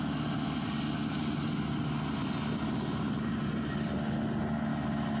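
Diesel engine of a Yanmar AW82 combine harvester, fitted with a Hyundai turbocharger, running steadily under load while it cuts rice. The exhaust note is loud and deep.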